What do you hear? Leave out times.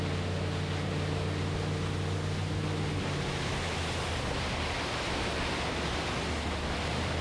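Motorboat engine running steadily at speed with a low hum, under the rush of churning wake water and wind buffeting the microphone.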